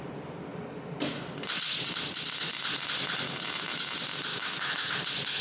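Electric welding arc crackling as a weld is run on the buggy's steel frame at the rear shock mount. A brief strike comes about half a second in, then a steady crackle of about four seconds that stops abruptly near the end.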